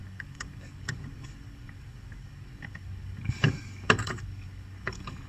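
Sparse, faint clicks and small taps of hand tools working the small Allen screws of an aluminum hood release handle, a few isolated ones early and a small cluster about three and a half seconds in.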